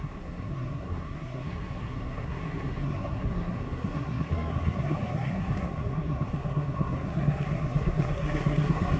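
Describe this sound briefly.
Diesel locomotive hauling passenger coaches approaching and passing close by.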